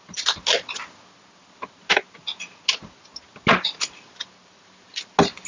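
Scattered sharp clicks and taps from hands working with a snap-off box knife, packing tape and cardboard pieces on a wooden board. There are about seven separate ticks, the loudest a little past three seconds in, with near silence between them.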